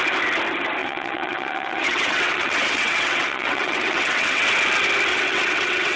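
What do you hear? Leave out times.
360-cubic-inch V8 running steadily, loud and close up.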